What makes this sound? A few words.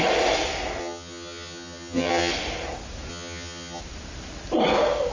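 breathing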